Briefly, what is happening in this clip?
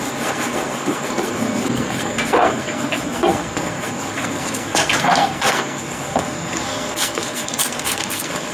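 A shop towel rubbing and wiping a car's body panel, with scattered sharp clicks and light knocks from handling, over a steady hiss.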